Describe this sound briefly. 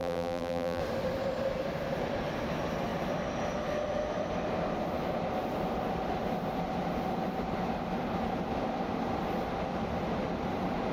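Tobu 9050 series electric train accelerating: its motor whine climbs steadily in pitch through several tones while the rumble of the wheels on the rails grows louder.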